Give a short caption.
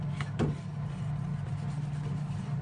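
Steady low mechanical hum of kitchen equipment, with a few light knocks and clicks.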